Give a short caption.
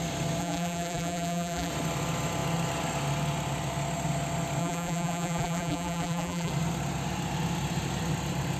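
Volkswagen Pointer's four-cylinder engine idling steadily.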